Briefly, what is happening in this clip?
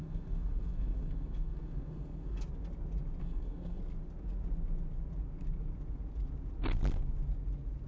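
Toyota Rush driving along a rough rural road, heard from inside the cabin: steady low engine and road rumble.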